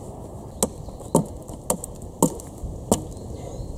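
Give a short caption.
Hand saw cutting through a weathered wooden plank in quick, even back-and-forth strokes.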